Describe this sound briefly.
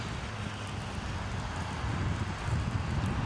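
Vehicles driving by on snow-covered roads, one of them a snowplow dump truck.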